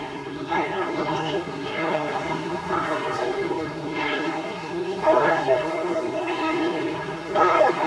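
Church bells of St. Joseph's Cathedral ringing, with a fresh stroke about every second and each stroke ringing on into the next.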